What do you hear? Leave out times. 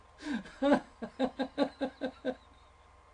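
A man laughing heartily.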